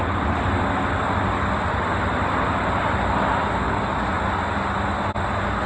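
Steady, even rush of distant highway traffic.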